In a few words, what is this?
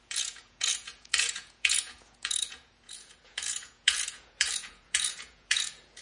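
ratchet wrench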